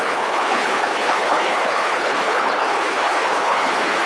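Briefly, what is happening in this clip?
Shallow river water running steadily over gravel and stones.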